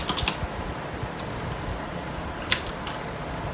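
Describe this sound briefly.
Computer keyboard being typed on in short bursts.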